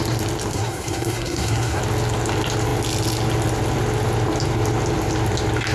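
Hot oil sizzling in a small pan as a tempering of mustard seeds, cumin, urad dal and dried red chillies fries, with scattered pops and crackles, two sharper ones near the end, over a steady low hum.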